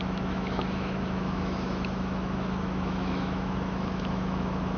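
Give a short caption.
Steady, even machine hum with a few faint clicks of small brass fittings being handled.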